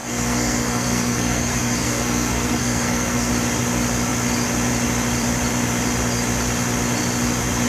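Steady hum and hiss of aquarium aeration: an air pump running and a stream of air bubbles rising through the tank water from an airline tube.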